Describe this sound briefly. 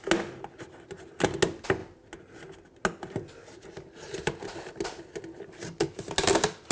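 Flexible ribbed ducting crinkling, scraping and clicking in irregular bursts as it is worked by hand over a range hood's round steel duct collar, with a faint steady hum beneath.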